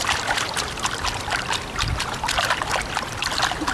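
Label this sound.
water splashing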